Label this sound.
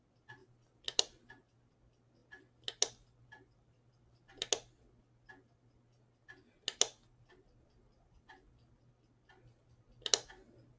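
blanket controller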